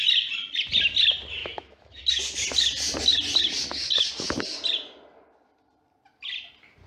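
Budgerigars chattering in quick runs of high chirps, in two stretches about half a second apart, with a few sharp clicks among the second; near the end it falls almost quiet, broken by one short chirp.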